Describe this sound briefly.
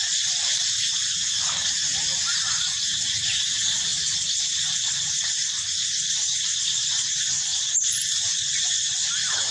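Steady high-pitched drone of an insect chorus.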